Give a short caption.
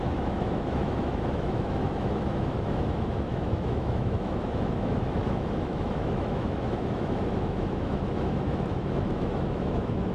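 Car cabin noise at motorway speed: steady tyre and road roar with a low engine drone.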